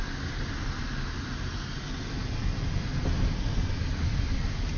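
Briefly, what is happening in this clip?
Car driving at highway speed, heard from inside.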